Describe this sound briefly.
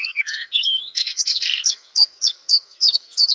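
Warbler singing.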